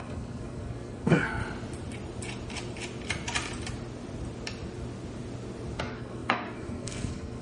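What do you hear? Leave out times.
Light scattered clicks and ticks of a small precision screwdriver working tiny screws out of a graphics card's side bracket, with small metal screws set down on a wooden table.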